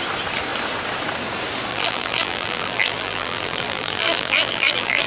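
Recorded calls of a white-faced ibis: short, separate calls at about two and three seconds in, then a quick run of them near the end, over the steady hiss of a field recording.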